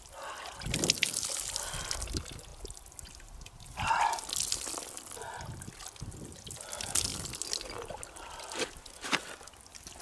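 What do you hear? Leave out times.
Water trickling and splashing in short, irregular spells.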